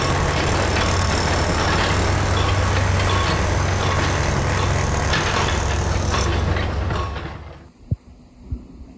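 Repair-shop noise under a car on a lift: a steady mechanical hum with scattered clicks and rattles. It fades out about eight seconds in, leaving only faint quiet and a couple of soft knocks.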